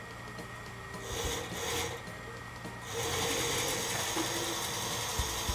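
Small electric motor whirring steadily, louder from about two and a half seconds in, with lighter rattling of metal construction-set parts before it.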